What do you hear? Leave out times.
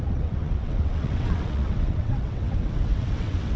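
Wind buffeting the microphone over open sea: a steady, low rumbling noise with the wash of the sea beneath it.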